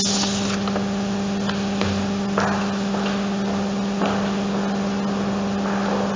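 Steady electrical hum, with a few faint soft footsteps and rustles in a reverberant church.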